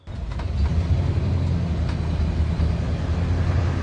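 A 1971 Ford Bronco's engine running steadily as the truck drives along the road toward the camera, a low rumble with road noise that starts suddenly a moment in.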